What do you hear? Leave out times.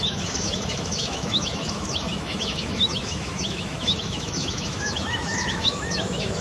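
Outdoor ambience: a steady hiss full of quick, faint high ticks, with a few scattered bird chirps.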